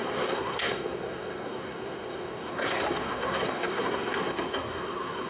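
Sony LaserDisc player's motorised loading drawer running in and out, a steady small-motor and gear whirr broken by sharp mechanical clicks about half a second in and again near the middle as the drawer reaches its stops.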